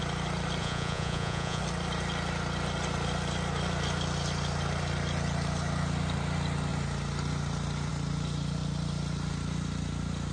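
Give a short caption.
Trâu Vàng mini tiller's 7 hp four-stroke OHV petrol engine running steadily.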